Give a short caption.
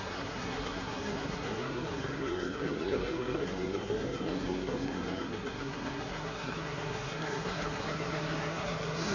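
New Holland TM120 tractor's diesel engine running steadily at idle, heard from inside the cab.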